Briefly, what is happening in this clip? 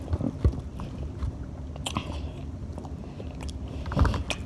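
A person chewing a mouthful of salad greens close to the microphone: soft, irregular crunching.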